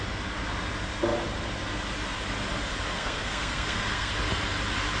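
Steady outdoor city ambience with a low, even engine rumble, typical of traffic or idling engines.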